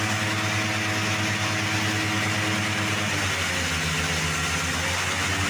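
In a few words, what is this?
engine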